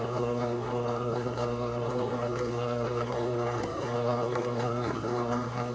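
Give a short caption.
Scroll saw running steadily, its thin spiral blade cutting a sheet-metal panel.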